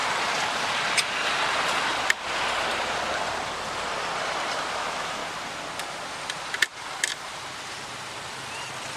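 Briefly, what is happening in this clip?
Background road traffic going by.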